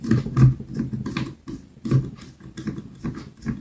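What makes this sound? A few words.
screwdriver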